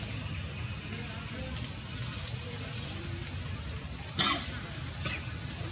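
Outdoor ambience with a steady high-pitched insect drone over a low rumble. Two short sharp sounds come about two-thirds of the way through, less than a second apart.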